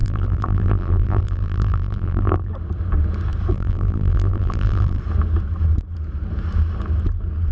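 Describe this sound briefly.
Wind buffeting a GoPro in its housing on a windsurf sail's mast while the board planes at speed: a loud, steady low rumble with a rushing water hiss from the board's spray and scattered small ticks.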